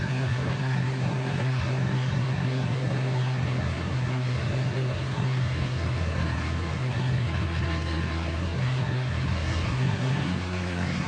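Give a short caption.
BVP-1 (BMP-1) infantry fighting vehicle's UTD-20 V6 diesel engine running as the vehicle drives, heard from on top of the hull.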